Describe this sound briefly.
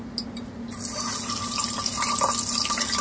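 Whole fish frying in hot oil in a wok.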